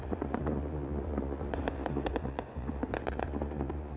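Anti-aircraft gunfire over a city at night: many sharp, irregular cracks in quick succession, over a steady low hum.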